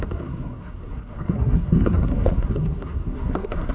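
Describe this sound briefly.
UAZ-2206 van driving over a rough dirt track, heard from inside the cab: a low engine and drivetrain rumble with irregular knocks and rattles as the body bounces over the ruts.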